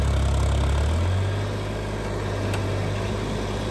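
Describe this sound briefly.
Heavy diesel engine running, its speed rising and falling again and again.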